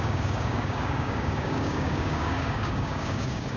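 Steady low rumble of road traffic with a wide, even noise over it and no distinct events.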